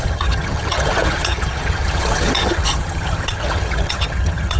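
Hot dogs and freshly added water sizzling in a hot stainless steel frying pan over a wood fire, with irregular sharp pops and crackles over a steady hiss.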